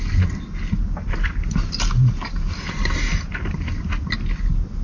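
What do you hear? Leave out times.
A person biting into and chewing a mouthful of a sauce-laden double-patty bacon burger, with irregular small wet clicks and smacks.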